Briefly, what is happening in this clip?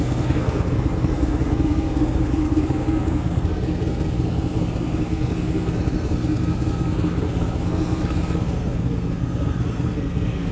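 A vehicle engine idling steadily.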